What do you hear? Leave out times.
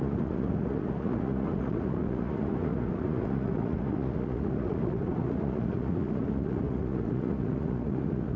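Car engine and tyre noise heard from inside the cabin while driving, a steady drone.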